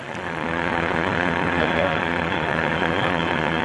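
Diesel fire apparatus running steadily at the scene: a loud, even engine noise with a constant hum underneath, building up over the first half second.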